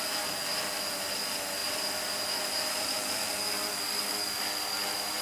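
Homemade quadcopter's four brushless motors and propellers running at hover: a steady whir with a constant high-pitched whine and a lower hum that wavers slightly.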